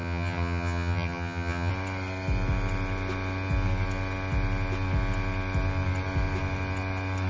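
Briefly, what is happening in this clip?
Rhein EM145 'Lipstick' wireless tattoo pen's motor running steadily at lowered voltage, a continuous buzzing hum with a high whine in it, as its 3-round liner needle whip-shades into silicone practice skin.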